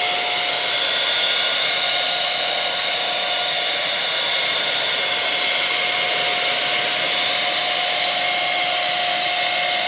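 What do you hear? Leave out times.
HomeRight Finish Max handheld electric HVLP paint sprayer running steadily while spraying paint. Its turbine motor gives a steady whine over a continuous rush of air and atomised paint.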